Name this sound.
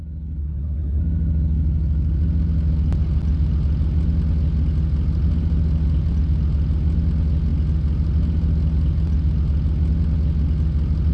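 engine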